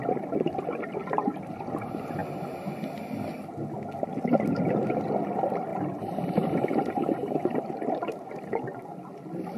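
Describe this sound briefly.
Scuba diver breathing through a regulator underwater: a short hiss on each inhalation.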